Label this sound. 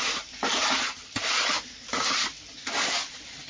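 concrete trowel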